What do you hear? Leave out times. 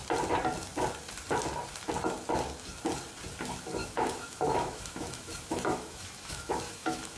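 Sliced shallots and dried Kashmiri chillies sizzling in hot oil in a pan while being stirred, with frequent short scraping strokes against the pan.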